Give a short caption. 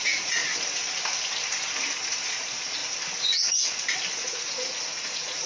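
Cooking at a wok on a lit gas stove: a steady high hiss, with a handful of short sharp clinks and scrapes of a metal spatula and utensils.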